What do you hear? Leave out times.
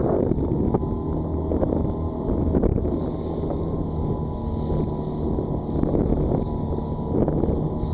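Motorboat engine running steadily, with strong wind gusting over the microphone.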